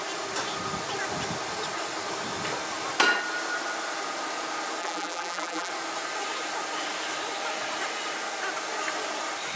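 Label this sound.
sawmill machinery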